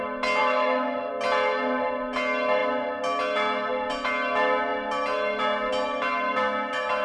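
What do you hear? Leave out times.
Several church bells swinging and ringing together, heard close up inside the belfry.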